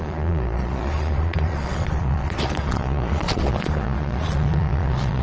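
Footsteps while walking outdoors, with a few sharp irregular clicks and knocks over a steady low rumble.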